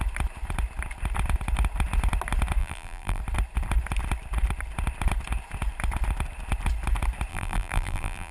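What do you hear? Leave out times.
Mountain bike rolling down a loose-gravel forest road: tyres crunching and the bike rattling over the stones, with a constant low rumble.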